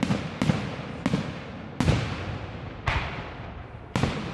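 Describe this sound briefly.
Aerial firework shells bursting in quick succession.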